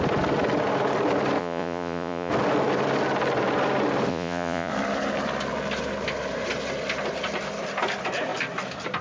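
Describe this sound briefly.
Helicopter hovering close overhead with a slung load.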